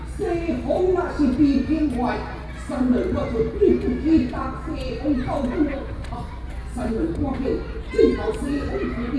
新興公園, Beitou District - Glove puppetry